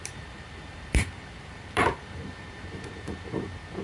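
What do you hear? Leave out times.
Plastic K'nex pieces clicking and snapping together under the fingers as a model is assembled, with wheels pressed onto axles: scattered faint clicks and rattles.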